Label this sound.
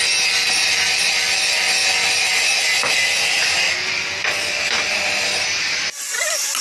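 angle grinder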